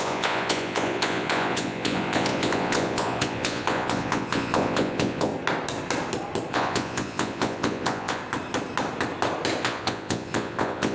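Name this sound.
meat pounder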